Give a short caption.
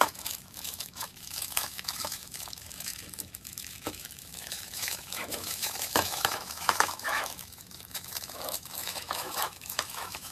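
Plastic shrink-wrap being peeled and torn off a Blu-ray case.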